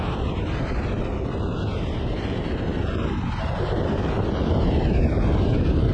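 Wind rushing over the microphone, with the steady drone of a Triumph Tiger 1200 motorcycle cruising at road speed underneath.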